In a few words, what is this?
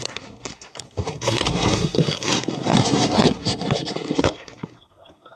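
chicken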